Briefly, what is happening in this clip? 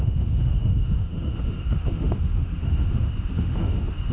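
Wind buffeting the microphone of a riding motorcycle, a Sinnis Terrain 125, with the bike running underneath and a thin, steady high tone over most of it.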